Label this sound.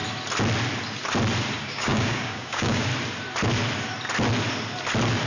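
thumping beat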